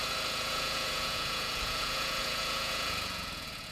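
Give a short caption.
Rotary lawn mower's petrol engine idling steadily.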